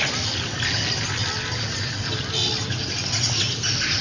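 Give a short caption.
Continuous chatter of many birds chirping and squawking, over a low steady hum.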